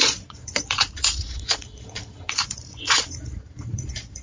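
Wooden spatula scraping and tapping a sticky sesame-and-sugar mass onto a plastic sheet on a board: a string of short, irregular scrapes and clicks.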